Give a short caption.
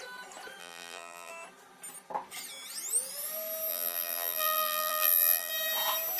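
2M2 Magic Tank key cutting machine running its automatic calibration.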